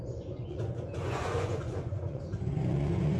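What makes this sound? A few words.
vehicle engine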